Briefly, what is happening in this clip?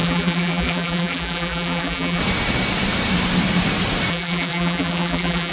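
Steady cabin noise of a single-engine Cessna rolling along the runway, its engine and propeller heard as an even hiss through the headset intercom, with a faint high whine that drifts slowly lower.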